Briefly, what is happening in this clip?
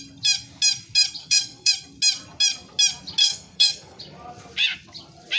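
Caged songbird calling over and over.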